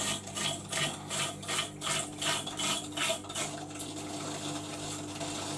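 A small washing machine water pump, its broken motor coil winding freshly repaired, running with a steady electric hum and a rhythmic rattling clatter about three times a second. The rattle fades about four seconds in. The owner puts the noise down to the pump running without water.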